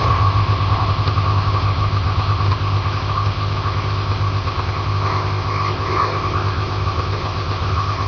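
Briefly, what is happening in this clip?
Two-stroke 800 snowmobile engine with an aftermarket SLP exhaust pipe idling steadily.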